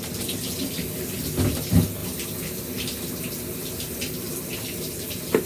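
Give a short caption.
Water running from a handheld shower head, spraying onto a wet dog in a plastic tub.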